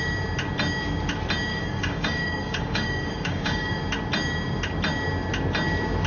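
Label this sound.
locomotive bell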